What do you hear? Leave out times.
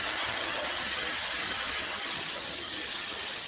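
Steady, loud hiss of machinery noise in a robotic test cell.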